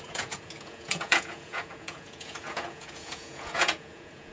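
Small clicks and rustles of ribbon cable and wiring being handled inside an open desktop computer's metal case. There are a couple of louder knocks about a second in and another near four seconds.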